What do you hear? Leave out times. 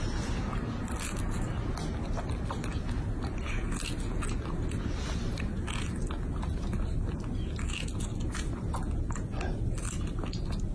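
Baby macaque biting and chewing strawberries: a run of short, sharp mouth clicks and smacks over a steady low background noise.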